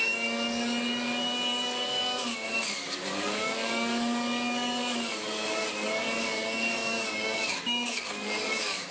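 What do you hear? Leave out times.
GourmetMaxx electric juicer motor running with a steady hum, its pitch dipping and recovering several times as pineapple and ginger pieces are fed through and load it down, with a few knocks from the pieces.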